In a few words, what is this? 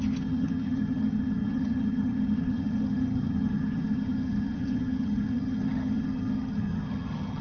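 air conditioner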